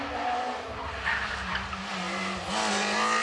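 Ford Fiesta rally car's engine running hard at high revs on a tarmac stage, its note shifting with throttle and gear changes and rising about three quarters of the way through as the car accelerates.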